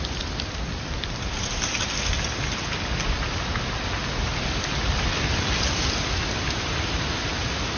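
Wind blowing through autumn trees, with dry leaves rustling in a steady crackly hiss over a low rumble.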